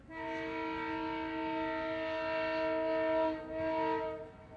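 Locomotive air horn sounding one long chord of several notes for about four seconds, some of the notes stopping about a second before the rest.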